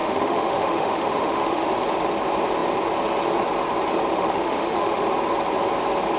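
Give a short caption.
16mm film projector running: a steady mechanical whirr with a constant tone through it, even and unchanging throughout.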